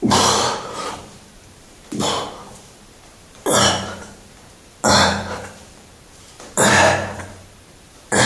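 Heavy breathing during push-ups: a forceful breath out with each rep, six in all, about one every second and a half, each starting sharply and fading quickly.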